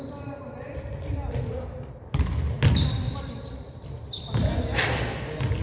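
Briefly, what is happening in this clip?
Basketball bouncing and thudding on a hardwood gym floor in repeated sharp knocks, the sound carrying in a large indoor hall, with players' voices calling out over it.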